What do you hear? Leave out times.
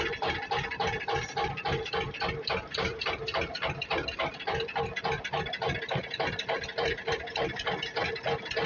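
Farm tractor's diesel engine running under way, heard close from the driver's seat as a rapid, even exhaust beat.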